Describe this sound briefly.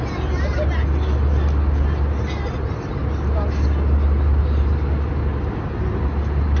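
Steady low drone of an airliner cabin in flight.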